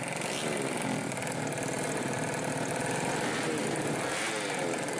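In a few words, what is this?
motorcycle engine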